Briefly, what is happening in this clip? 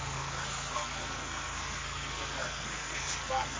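A motor vehicle engine idling steadily under street noise, with faint voices in the background.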